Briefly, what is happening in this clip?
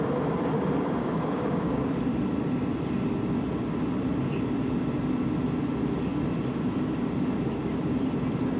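Steady cabin noise of an Airbus A320-200 jetliner in descent, heard from a window seat over the wing: the rush of the engine and airflow, with a faint steady whine.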